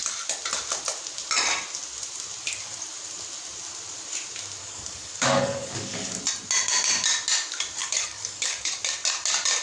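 A metal spoon taps an egg open over a small bowl, then beats the eggs in the bowl: quick clinking of spoon against bowl, denser and more regular in the second half.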